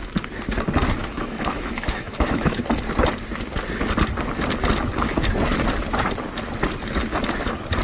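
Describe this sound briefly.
Downhill mountain bike rattling over rocks and roots at speed: a rapid, irregular string of knocks and clatter from the tyres and frame over a steady rushing noise.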